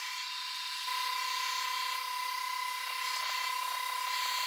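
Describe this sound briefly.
Angle grinder whining steadily.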